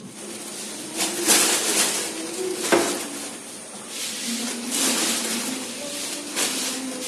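Thin plastic bag crinkling in irregular bursts while dried red chillies are picked out of it by hand.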